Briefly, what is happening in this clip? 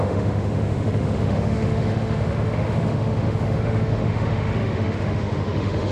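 Piston engines and propellers of two vintage biplanes, a de Havilland DH.51 and a Southern Martlet, droning steadily as they fly past together.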